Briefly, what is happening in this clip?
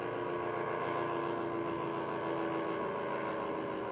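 ACA Cyclone 125 electromechanical tornado siren winding down after its test signal, its tone slowly falling in pitch and fading away.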